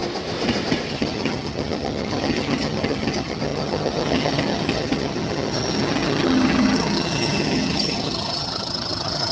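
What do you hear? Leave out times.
Coaches of a steam-hauled train rolling past on jointed track, clicking over the rail joints.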